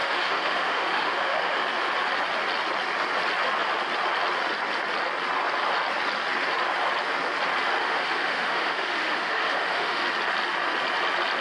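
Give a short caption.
All-terrain vehicle running steadily under way: a constant engine and drivetrain drone with a few faint steady tones, no change in speed or pitch.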